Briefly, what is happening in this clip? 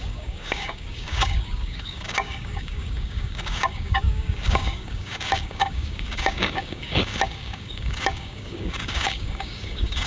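Knife shredding a head of cabbage on a wooden chopping board.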